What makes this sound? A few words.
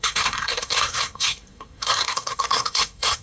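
soap cutting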